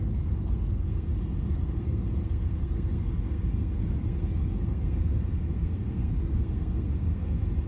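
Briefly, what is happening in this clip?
Cabin noise inside a Boeing 737-800: a steady low rumble of the engines and rushing air, unchanging throughout.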